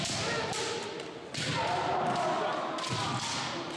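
Kendo bout: bamboo shinai clacking against each other and against armour, and bare feet stamping on a wooden gym floor, several sharp impacts in all. Drawn-out shouted kiai from the fighters run between the strikes.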